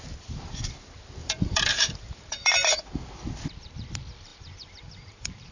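Two short clusters of bright clinks, hard objects knocked together and ringing briefly, about one and a half and two and a half seconds in. Faint high chirping follows in the second half.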